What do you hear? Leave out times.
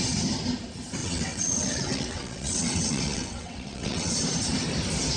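Rajdhani Express passenger coaches rolling past along a platform.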